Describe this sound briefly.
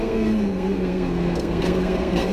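Renault 5 GT Turbo race car's tuned 1.4-litre turbocharged four-cylinder engine driven hard, its revs rising and falling over and over. The first part is heard from trackside as the car comes through.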